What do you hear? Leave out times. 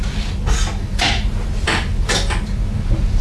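Irregular clicks and knocks, like switches, latches or fittings being handled in a train driver's cab, over the cab's steady low hum.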